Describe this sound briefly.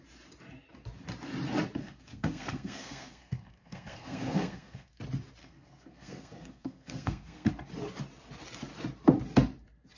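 Cardboard shipping box being opened by hand: irregular scraping, rubbing and tearing of the tape and cardboard, with scattered knocks and clicks as the box is handled on the table.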